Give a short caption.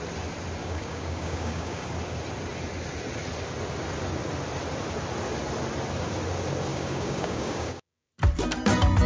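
Steady rush of water flowing and splashing through concrete trout-farm raceways.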